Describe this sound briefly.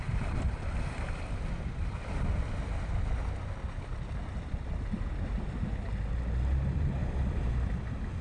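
Water churning and splashing as an off-road 4x4 wades through a river ford.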